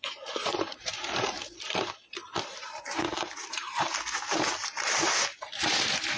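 Ice coated in matcha powder being crunched and chewed in the mouth: a run of crisp crunches, several a second, closer together in the second half.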